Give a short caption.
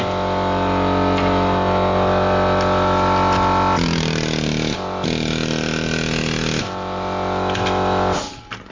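Handheld chisel hammer with a flat chisel bit hammering rapidly against the parts of a TV circuit board, shearing them off. It runs steadily and grows louder in stretches as the bit bites.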